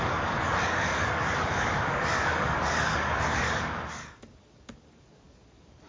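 Crows cawing over a steady hiss of outdoor ambience, which fades out about four seconds in. Near silence follows, with two faint clicks.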